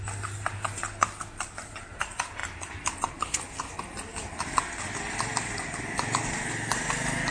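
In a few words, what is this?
horse hooves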